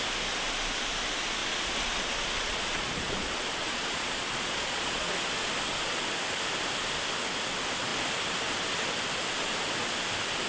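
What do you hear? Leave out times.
Steady rushing of a waterfall pouring into a rock pool, an even roar of falling water.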